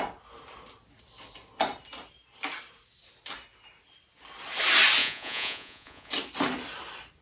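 Nomad luggage rack rail being worked into place by hand against a KTM EXC's rear plastic bodywork: scattered knocks and clicks, and a longer scraping rub about five seconds in, the loudest sound.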